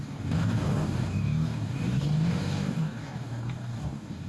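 Off-road 4x4 engines revving under load through a muddy stream crossing, the engine note rising and falling again and again.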